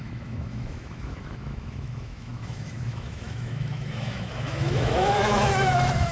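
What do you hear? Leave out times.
Twin-motor RC speedboat with two brushless motors running at speed across choppy water.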